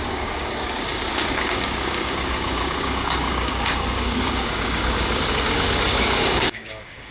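Small gendarmerie panel van's engine running as it drives out through a gate, a steady low rumble with a few short knocks, cutting off suddenly about two-thirds of the way in.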